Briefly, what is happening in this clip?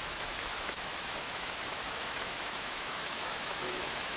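Steady rain falling hard, an even hiss with no letup.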